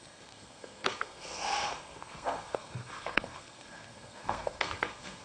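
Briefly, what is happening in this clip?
Two dogs play-wrestling.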